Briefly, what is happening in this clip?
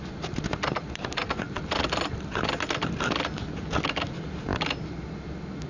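Irregular clusters of small clicks and rattles, like hard parts being handled close to the microphone.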